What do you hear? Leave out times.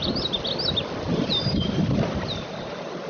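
Wild songbirds singing, with repeated short high chirps and notes that drop in pitch, over a faint steady outdoor background.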